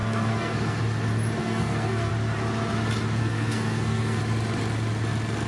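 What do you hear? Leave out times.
Heavy diesel road-paving machinery running steadily: a low, even drone with no revving.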